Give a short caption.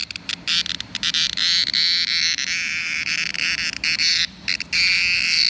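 Male cicada held in the hand, buzzing loudly from its abdominal tymbals.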